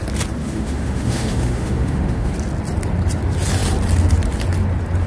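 Lycan Shepherd puppies chewing and tearing at raw chicken: wet gnawing and squishing with scattered small clicks, and dry leaves crinkling under their paws, most clearly a little before the end. A steady low rumble runs underneath.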